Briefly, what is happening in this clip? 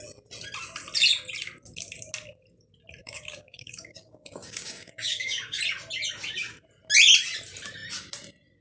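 Budgerigar chattering and squawking in bursts, with a few sharp chirps, while splashing in a bowl of water.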